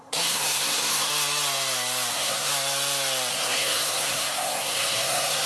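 Stihl gas chainsaw cutting into the end of a Douglas fir log, cutting in abruptly just under half a second in and then running steadily at high speed, its pitch sagging briefly a few times as the chain loads up in the wood.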